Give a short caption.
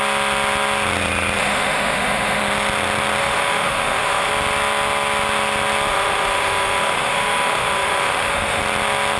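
Onboard sound of an Align T-Rex 500 electric RC helicopter in flight: a steady whine from the motor, gears and spinning rotor.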